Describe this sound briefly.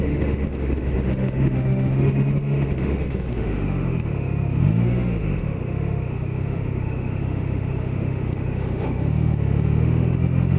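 Triumph Tiger Sport 660's three-cylinder engine heard from the saddle while riding.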